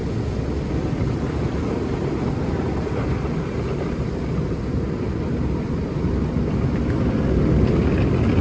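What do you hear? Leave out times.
Automatic tunnel car wash heard from inside the car: water and coloured lava foam pre-soak pouring onto the windshield over a steady rumble.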